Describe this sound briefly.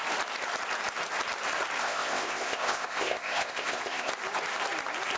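Large audience applauding: dense, steady clapping that keeps up at an even level without a break.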